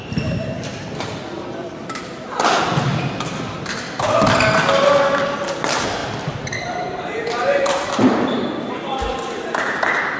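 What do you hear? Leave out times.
Badminton rally on an indoor court.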